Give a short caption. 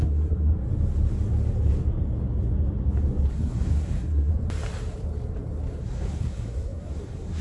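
Steady low rumble of road and engine noise inside a moving car's cabin, with a few swells of rushing noise.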